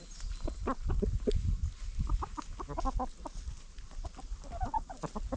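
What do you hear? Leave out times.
Free-range chickens clucking.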